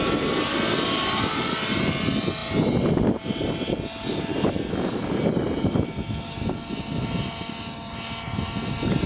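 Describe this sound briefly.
Thunder Tiger Raptor 90 RC helicopter's nitro two-stroke glow engine and rotors running in flight: a whine of several tones that rises and falls in pitch again and again as it manoeuvres, over a rough rushing noise.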